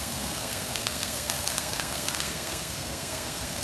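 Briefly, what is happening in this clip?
Bean sprouts and greens sizzling on a hot teppanyaki steel griddle: a steady low hiss.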